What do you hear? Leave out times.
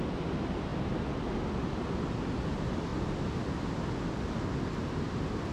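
Steady rush of water pouring over Pulteney Weir on the River Avon.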